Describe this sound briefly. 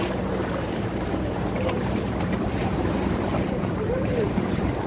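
A motor running steadily with a low hum, with wind rushing over the microphone.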